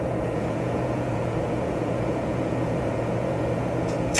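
Steady low hum and hiss of room tone, with one short click near the end.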